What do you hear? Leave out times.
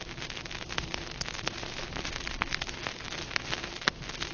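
Steady static hiss with frequent crackles and pops.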